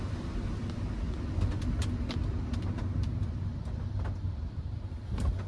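Cabin noise of a Hyundai HB20 1.6 automatic driving on a wet road: a steady low rumble of engine and tyres, the engine turning at low revs around a thousand rpm, with scattered light ticks.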